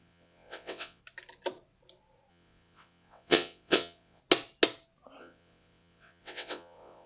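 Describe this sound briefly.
Socket wrench ratcheting on the lug nuts of a wheel being tightened: short runs of quick metal clicks.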